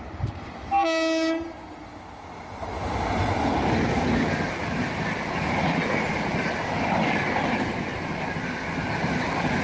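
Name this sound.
train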